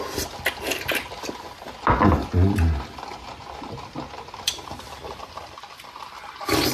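Raw oyster shells clicking and scraping against each other and a wooden cutting board as they are handled, with a brief murmur of voice about two seconds in. Near the end comes a short run of wet noises as an oyster is slurped straight from its shell.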